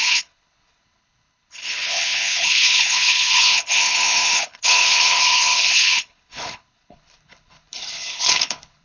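Cordless drill with a countersink bit boring countersunk pilot holes in cedar boards: the motor spins up and runs in three stretches of a few seconds each, its whine dipping briefly as the bit bites. In the last few seconds, a few short, quieter bursts as a cordless driver sets a screw.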